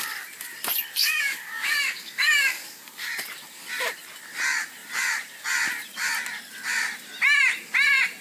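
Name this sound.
crow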